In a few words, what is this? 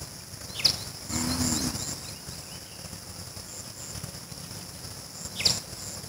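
insects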